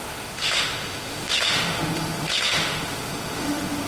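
Three short scuffs or scrapes about a second apart, the last two louder, over a faint steady hum.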